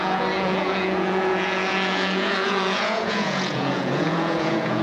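Dirt-track race car engine running hard, its pitch dropping about three seconds in as it comes off the throttle, then climbing again as it accelerates.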